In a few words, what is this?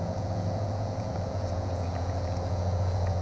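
machine hum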